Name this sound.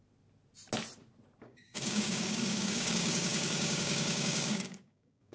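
pneumatic engine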